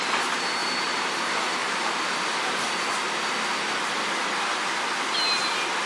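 Scania double-decker bus engine idling while parked, a steady even running sound with a faint low hum. A brief falling high squeak about five and a half seconds in.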